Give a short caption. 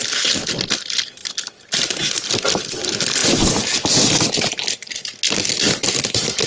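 Plastic courier mailer bag being slit with a craft knife and torn open by hand: continuous crinkling and tearing of the plastic film.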